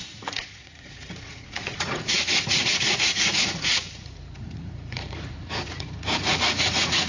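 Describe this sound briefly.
A hand-held length of cut-off bandsaw blade sawing through cured two-part polyurethane foam with quick back-and-forth strokes, in three runs separated by short pauses. The foam cuts easily.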